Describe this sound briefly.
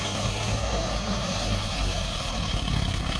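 Massey Ferguson 7250 DI tractor's diesel engine pulling a trailer loaded with soil through deep mud.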